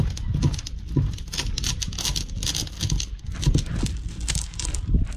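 Heavy hand-pushed stone ground back and forth over a stone slab, crushing wild pistachios: a gritty crunching and scraping made of many small irregular cracks.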